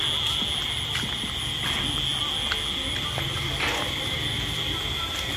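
Night insects, such as crickets, chirring in a steady high-pitched chorus over a low rumble, with a few faint clicks.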